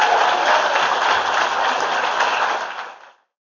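Audience applause, a dense clatter of clapping with a whoop fading at the start, cutting off abruptly a little over three seconds in.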